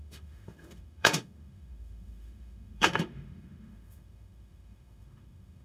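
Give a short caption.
Sharp clicks and knocks of a steel knife blade and wooden handle pieces being handled and set down on a wooden workbench.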